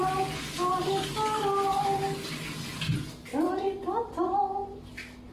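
Kitchen tap running into a stainless-steel sink as tomatoes are rinsed under it, with a woman humming a tune over the water. The water shuts off with a low knock a little under three seconds in, and the humming carries on.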